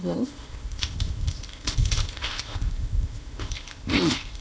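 Crisp lettuce leaves crunching and crackling as a lettuce-wrapped sausage is bitten into and chewed, in many short, irregular crunches.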